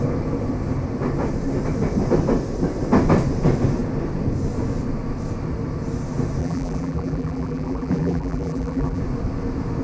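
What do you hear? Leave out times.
Tokyo Metro 7000 series Hitachi IGBT VVVF inverter and 165 kW traction motors, heard from inside the car, whining in several rising tones as the train accelerates.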